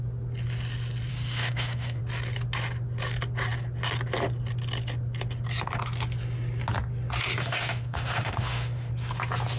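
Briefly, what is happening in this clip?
Scissors cutting a sheet of paper in a string of snips, with the paper rustling and sliding on a tabletop and sharp taps as things are picked up and set down.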